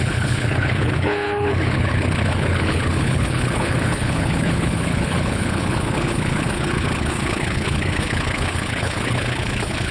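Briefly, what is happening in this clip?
Diesel locomotive of an approaching passenger train running under power: a steady low engine drone that slowly grows louder as it nears and passes close by, with rolling noise from the train on the rails.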